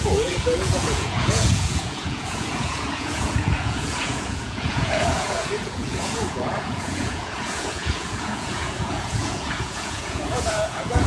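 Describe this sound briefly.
Voices talking in the background over a steady low rumbling noise.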